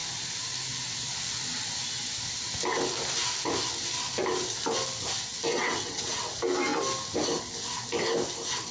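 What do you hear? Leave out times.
Chopped carrots, beans and green chillies sizzling in oil in a non-stick kadhai, a steady hiss.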